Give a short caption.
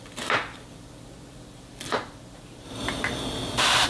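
Serrated kitchen knife cutting broccoli florets on a wooden cutting board.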